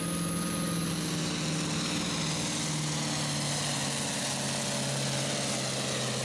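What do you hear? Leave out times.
Massey Ferguson 1155's V8 diesel engine running hard under full load as the tractor drags a weight-transfer sled.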